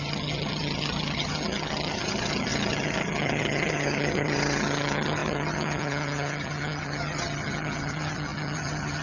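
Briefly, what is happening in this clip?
Honda FG500 rotavator's four-stroke petrol engine running steadily as its tines churn through soil, the engine note swelling a couple of times.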